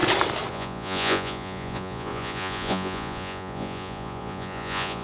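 Light handling noises from hands working at the wooden building form: a brief rustle at the start, then a few small clicks and taps, one with a short high ring about two seconds in, and another rustle near the end.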